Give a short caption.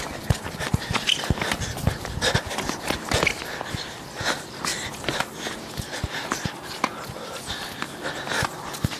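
Tennis balls struck softly with sliced strokes and bouncing on a hard court in an unhurried back-and-forth rally, heard as scattered, irregular knocks. Footsteps on the court come between the shots.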